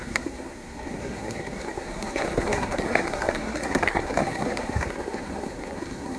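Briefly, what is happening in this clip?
Mountain bike tyres rolling over loose dirt and gravel.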